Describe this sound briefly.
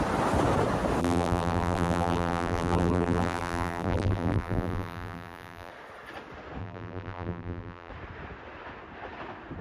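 A Long Island Rail Road electric multiple-unit train passing close along the platform, its wheels clattering over the rail joints.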